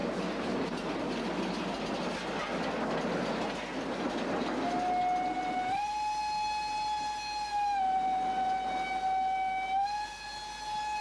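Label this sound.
steam whistle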